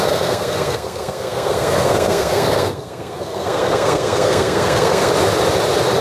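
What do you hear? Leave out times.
Storm surf breaking on a pebble beach.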